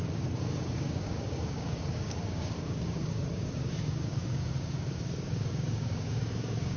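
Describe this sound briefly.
A steady low rumble of motor noise, with a few faint ticks scattered above it.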